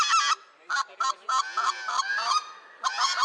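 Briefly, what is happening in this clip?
Mouth-blown goose call, a hand-cupped adjustable reed call, sounding runs of short sharp goose honks.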